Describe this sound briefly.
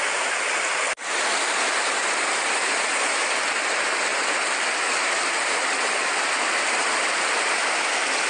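Shallow river rushing steadily over rocks and boulders, a continuous even wash of running water.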